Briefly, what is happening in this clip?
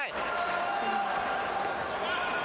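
Many voices talking at once in a large sports hall, with occasional thuds of feet landing and stamping on the carpeted competition mat.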